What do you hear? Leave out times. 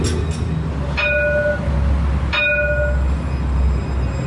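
Alstom Citadis light-rail tram running on its track with a steady low rumble.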